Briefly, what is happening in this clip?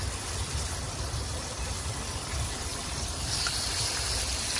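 Pork sirloin steaks sizzling in a cast iron skillet.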